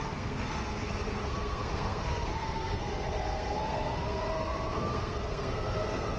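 PESA Dart ED161 electric multiple unit running under power, its traction equipment whining in several tones that slide slowly up and down, over the low rumble of the train on the track.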